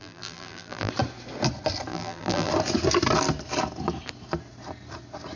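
A string of irregular knocks and scuffs, busiest in the middle.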